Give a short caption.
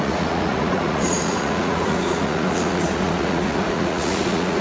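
R62A subway train on the 6 local running through an underground station over a steady hum and rumble.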